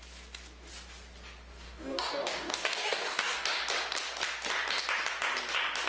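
A small audience applauding. The clapping starts about two seconds in, after a quieter stretch, and keeps on.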